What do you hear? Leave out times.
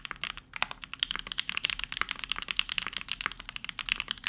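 Continuous fast typing on a TKD Cycle7 mechanical keyboard built with hand-lubed Gateron Cream Soda linear switches, a carbon fibre plate, case foam and GMK Grand Prix keycaps: a dense stream of keystroke clacks, broken by a few short pauses.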